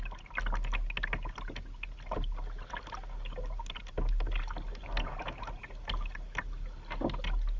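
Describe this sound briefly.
Kayak paddling: a double-bladed paddle dipping and splashing on alternate sides of a Vibe Yellowfin 100 sit-on-top kayak, water lapping and dripping against the plastic hull in irregular small splashes over a steady low rumble.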